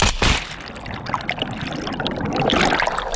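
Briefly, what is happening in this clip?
A low rumble.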